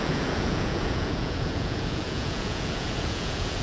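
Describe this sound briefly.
Steady rushing noise of water pouring through a dam spillway's open flood gates, mixed with wind buffeting an action camera's microphone.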